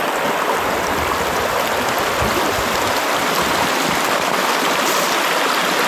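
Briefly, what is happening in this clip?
Small stream running: a steady, even sound of flowing water.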